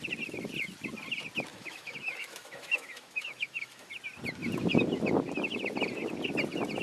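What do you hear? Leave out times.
A flock of young broiler chicks peeping constantly in many short, high chirps.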